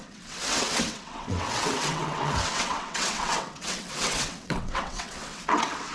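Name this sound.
speed skim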